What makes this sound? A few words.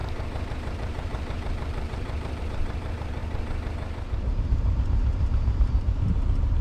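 boat engine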